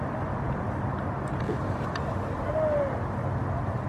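Steady low outdoor rumble, with a faint distant shout a little under three seconds in.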